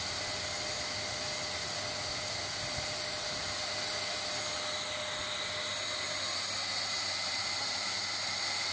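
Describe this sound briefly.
Dyson canister vacuum cleaner running steadily: an even rushing whir of air with a thin high whine on top.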